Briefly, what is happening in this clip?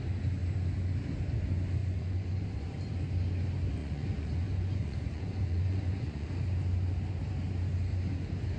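Tower swing ride running.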